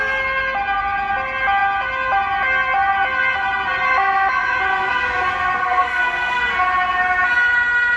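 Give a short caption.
Emergency vehicle siren sounding in alternating pitched notes.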